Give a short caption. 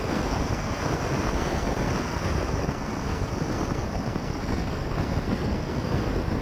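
Steady rush of wind buffeting the microphone of a camera riding on a Porsche Cayman S at highway speed, around 65 mph, mixed with tyre and road noise. No distinct engine note stands out.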